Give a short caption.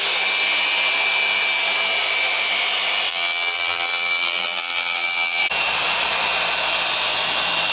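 SPTA 15 mm dual-action polisher running steadily with an orange foam pad on a car's door paint: an even electric whine over the hiss of the pad working the paint.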